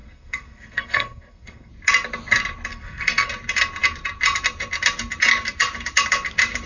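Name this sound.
nut and bolt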